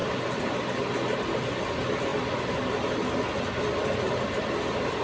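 Steady mechanical background drone with a faint steady tone, unchanging and with no sudden sounds.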